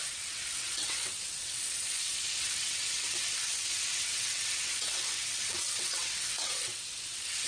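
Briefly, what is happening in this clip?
Chicken, carrot strips and mushrooms sizzling in a wok as a spatula stirs and turns them. Scattered scrapes and taps of the spatula against the pan run through it.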